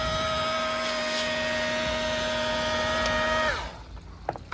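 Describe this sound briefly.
Electric rotary polisher running at a steady pitch with a whine as its pad cuts compound into a boat's gelcoat to remove oxidation.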